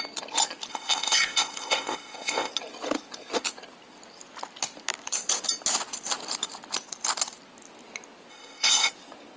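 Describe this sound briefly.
Close-up chewing of soft, snow-like ice.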